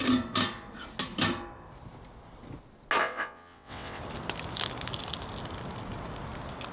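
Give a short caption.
A few knocks and clinks, like cooking gear being handled.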